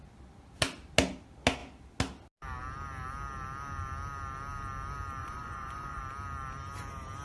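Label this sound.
cat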